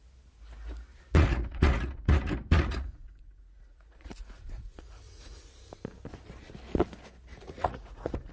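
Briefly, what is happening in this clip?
A run of knocks and thuds.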